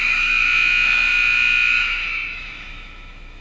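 Ice rink scoreboard buzzer sounding one loud, steady, high blast of about two seconds, ringing on briefly in the arena as it fades.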